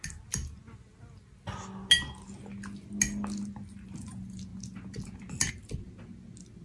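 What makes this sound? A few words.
fork and bowl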